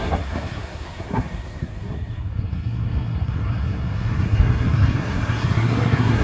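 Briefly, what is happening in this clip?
A Class 66 diesel locomotive with its two-stroke V12 engine passes close at speed.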